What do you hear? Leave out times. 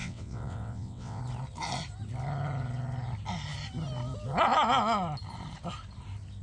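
Dogs growling and snarling in wavering bouts, with a few sudden louder outbursts, as they squabble and guard a shared food bowl.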